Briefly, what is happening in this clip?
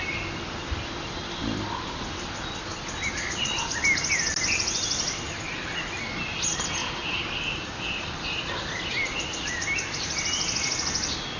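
Recorded forest ambience from a relaxation-sounds app: birds chirping and whistling over a steady background hush.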